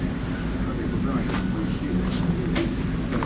Ascolto il tuo cuore, città. I listen to yout heart, city. Several chapters **SCROLL DOWN FOR ALL RECORDINGS** - Shopping Tuesday afternoon in the time of COVID19 Soundwalk
"Shopping Tuesday afternoon in the time of COVID19" Soundwalk
Chapter XXIX of Ascolto il tuo cuore, città, I listen to your heart, city
Tuesday March 31 2020. Shopping in the supermarket at Piazza Madama Cristina, district of San Salvario, Turin 22 days after emergency disposition due to the epidemic of COVID19.
Start at 4:07 p.m., end at h. 4:56 p.m. duration of recording 48’43”
The entire path is associated with a synchronized GPS track recorded in the (kml, gpx, kmz) files downloadable here: